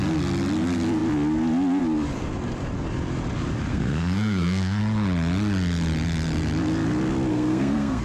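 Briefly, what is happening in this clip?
2022 Kawasaki KX450's single-cylinder four-stroke motocross engine running hard close up.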